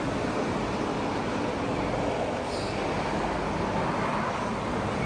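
Freight train's bulk wagons rolling along the track, a steady rumble of wheels on rail.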